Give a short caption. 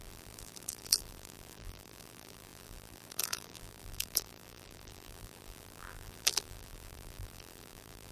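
About six sharp, irregular clicks of thin shale slabs knocking against each other as they are picked up and turned over by hand, over near silence.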